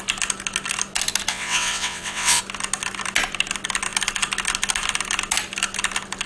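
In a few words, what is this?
mechanical keyboard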